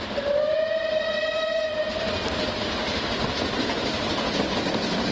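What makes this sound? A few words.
steam train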